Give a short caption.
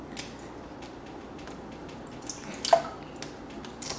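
Water dripping and squelching in a bowl as thawing cooked shrimp are handled by hand in cold water and their tails pulled off.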